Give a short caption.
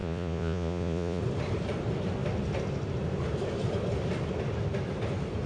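Container wagons of a long intermodal freight train rolling steadily past, a continuous rumble with wheels clicking over the rail joints.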